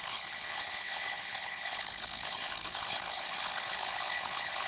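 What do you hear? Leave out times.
Angle grinder with a zirconia flap disc grinding the hard white zinc hydroxide and mineral crust off a boat's sacrificial zinc anode. It makes a steady, high-pitched abrasive hiss over the motor's hum and eases off briefly a few times.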